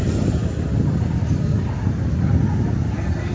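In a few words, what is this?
wind noise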